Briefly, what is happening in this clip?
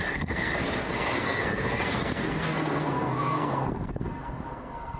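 Dutch NS ICM 'Koploper' electric multiple unit passing close by at speed.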